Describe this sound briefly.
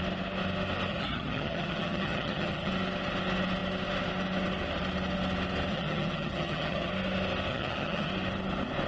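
John Deere 710D backhoe's 5.9-litre six-cylinder turbo diesel running steadily at working speed while the hydraulics swing and dig with the backhoe arm and bucket. There is a strong steady low hum throughout.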